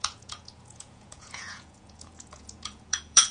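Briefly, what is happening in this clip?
A spoon clinking and scraping against a bowl while stirring thick sour cream mixed with grated cheese and garlic.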